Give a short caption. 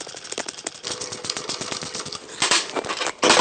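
Jet-pump parts being handled and fitted together, giving scattered clinks and knocks.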